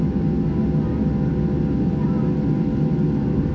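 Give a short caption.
Boeing 737-700 cabin noise heard from a window seat beside the CFM56-7B turbofan engine while the airliner climbs after takeoff: a loud, steady deep rush of engine and air noise with a few faint steady hum tones above it.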